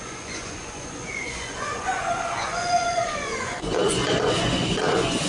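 A rooster crows faintly in the background about one and a half seconds in, one drawn-out call that rises and then falls. From about three and a half seconds in, a metal spoon clinks sharply a few times against a stainless steel cooking pot.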